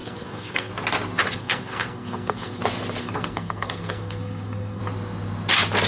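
Loose sheets of paper being handled and shuffled: a run of small crackles and rustles, with one louder paper swish about five and a half seconds in.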